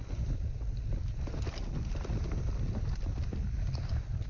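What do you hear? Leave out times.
Mountain bike rattling and clattering as it rides fast down a rough dirt trail, its tyres and frame knocking over bumps in quick irregular hits, under heavy wind rumble on the camera microphone.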